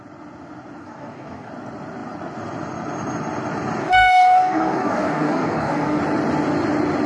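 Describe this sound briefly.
WAP4 electric locomotive hauling an express train past a station platform. The train noise grows steadily as it approaches.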